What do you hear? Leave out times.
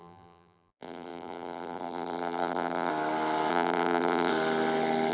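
Evolution Trikes Revo weight-shift trike's Rotax engine and propeller running at power.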